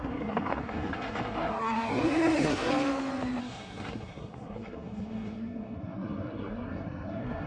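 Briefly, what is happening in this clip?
Toyota GR Supra GT500 race car, a turbocharged 2-litre four-cylinder, accelerating and braking past on track at racing speed. The engine note climbs and drops repeatedly through gear changes.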